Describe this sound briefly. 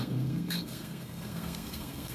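Chili paste sizzling and bubbling in a steel wok as it fries until the oil separates from it.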